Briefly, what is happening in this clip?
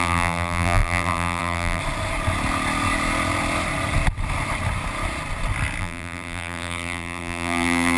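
Motocross dirt bike engine revving up and down as the bike is raced around the track, heard from a handlebar-mounted camera, with wind noise and a few sharp knocks from the bumps.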